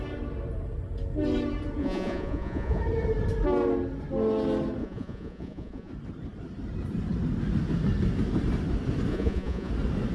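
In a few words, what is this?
freight train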